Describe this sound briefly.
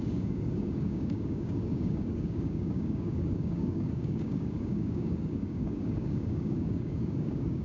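Steady low rumble inside the cabin of a Boeing 737-800 on final approach, from its CFM56-7B26 engines and the airflow past the airframe, at an even level.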